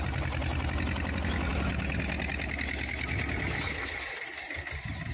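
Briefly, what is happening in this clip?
Massey Ferguson diesel tractor engine running steadily under load while pulling a tined cultivator through the soil.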